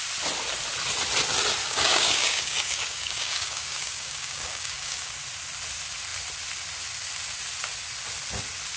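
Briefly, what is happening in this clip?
Burger frying in the pan of a Trangia camp stove, a steady hiss of sizzling fat.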